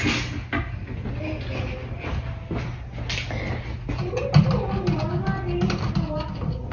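A spoon clicking quickly and lightly against a cup as a drink is mixed by hand, after a short noisy burst near the start.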